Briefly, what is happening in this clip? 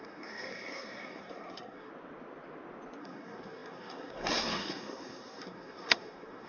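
Steady rush of a mountain river.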